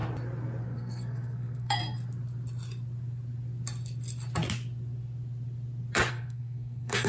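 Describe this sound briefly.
Chef's knife cutting through a crisp breadcrumb-coated fried pork cutlet.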